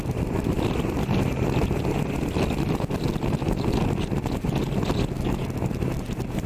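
Wind buffeting the microphone at motorway speed, over the steady running of a Triumph Tiger Sport 660's three-cylinder engine at cruise.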